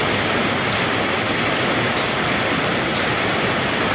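Steady rain falling, an even hiss with the odd sharper drop.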